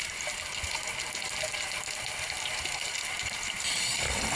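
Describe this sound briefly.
Scuba diver breathing through a regulator underwater: a hissing inhalation alternating with a bubbling exhalation.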